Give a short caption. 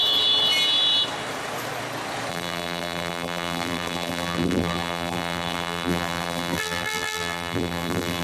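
City street traffic: minibus and car engines running past.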